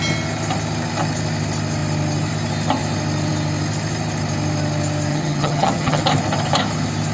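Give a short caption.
JCB backhoe loader's diesel engine running under load.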